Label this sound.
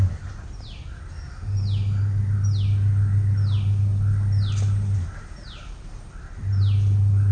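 bird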